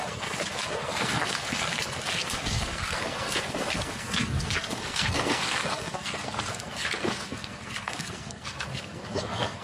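Shallow muddy pond water sloshing and splashing irregularly as people wade and grope through it by hand, with wind rumbling on the microphone.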